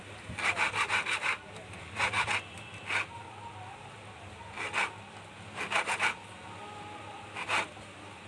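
Hand file rasping across a key blank in short groups of quick strokes with pauses between, filing away the marks that the lock's pins left on the blank to cut the notches of a new key for a Spark motorcycle handle lock.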